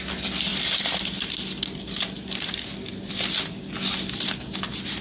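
Paper pages of a Bible rustling and crinkling as they are leafed through to find a verse, in irregular short strokes over a faint steady hum.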